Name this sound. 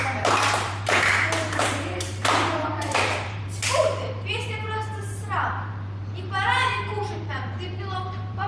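hand clapping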